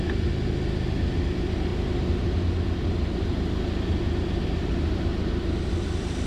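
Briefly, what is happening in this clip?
Hyundai Sonata engine idling steadily after warming up, heard from underneath the car, with its 6-speed automatic gearbox in park circulating freshly filled transmission fluid.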